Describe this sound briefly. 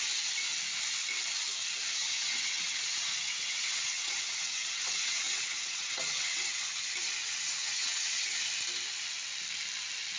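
Potatoes and ridge gourd flowers sizzling in a kadai as a metal spatula stirs them.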